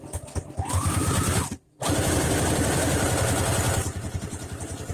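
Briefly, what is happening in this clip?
Electric sewing machine zigzag-stitching through layered paper, running in spurts.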